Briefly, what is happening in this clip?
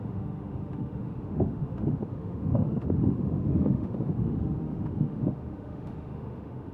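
Steady low rumble of road traffic in a busy street.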